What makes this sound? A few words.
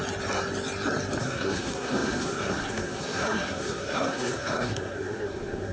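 stirring spoon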